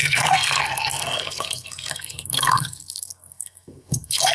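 Energy drink poured from an aluminium can into a glass, the liquid splashing and trickling as the glass fills. The sound drops out completely for about a second after three seconds, then carries on.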